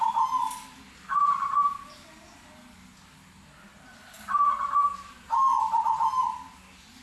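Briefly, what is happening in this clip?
Zebra dove (perkutut) cooing.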